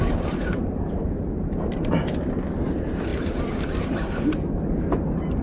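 Large conventional reel being cranked by hand under the load of a heavy fish, its gears turning with a few sharp clicks, over a steady low rumble.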